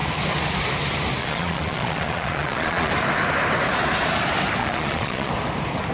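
Small sea waves washing up on a sandy beach and around rocks, with one louder wash swelling up and fading a little past the middle. Wind buffets the microphone underneath.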